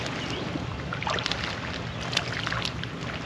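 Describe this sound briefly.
Light scattered splashes and plops on calm water from small fish breaking the surface.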